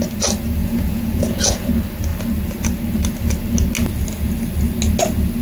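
Golden hamster making short, sharp hiccup-like squeaks at irregular intervals of one to two seconds, four loud ones in all. The owner takes these hiccups for a danger sign of laboured breathing.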